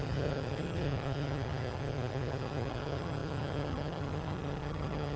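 Steady low hum of onboard machinery running in a yacht's machinery space, with a few steady tones over a faint whir; the lowest part of the hum eases a little about halfway.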